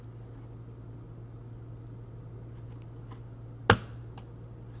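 Sharp single click about four seconds in, from hands handling cards at a metal card tin, with a few faint handling ticks before it. A steady low electrical hum runs underneath.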